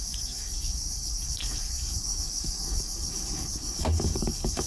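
Steady, high-pitched chorus of insects such as crickets, with a short muffled voice about four seconds in.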